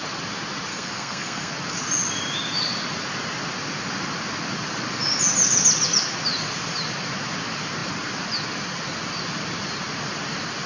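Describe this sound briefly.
Steady outdoor hiss with a small bird calling over it.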